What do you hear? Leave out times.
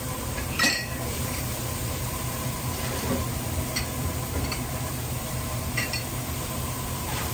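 Dishes being rinsed at a restaurant sink.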